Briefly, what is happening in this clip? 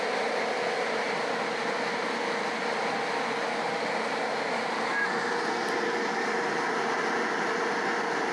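Steady interior noise of a SunRail commuter train passenger car: a constant hum with a steady tone through it, and a few light clicks.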